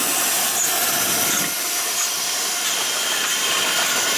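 Narrow-gauge steam locomotives hissing steam as they move slowly past, with a few light knocks; the sharpest comes a little under a second in.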